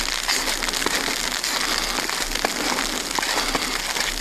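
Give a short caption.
Falling wet snow pattering faintly and steadily on surfaces, a dense scatter of small irregular ticks.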